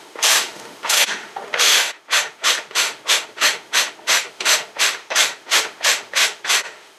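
Ratchet wrench swung back and forth on a motorcycle's rear axle adjuster bolt, each return stroke giving a short rasp of pawl clicks. Four slower strokes come first, then a quicker run of about three or four a second.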